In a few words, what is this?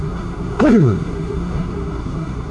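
motorcycle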